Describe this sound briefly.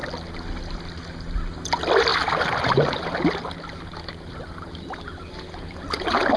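Kayak paddle strokes.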